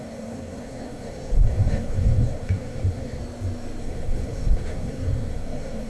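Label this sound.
handling noise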